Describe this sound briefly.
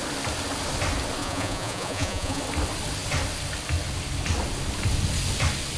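Runway soundtrack.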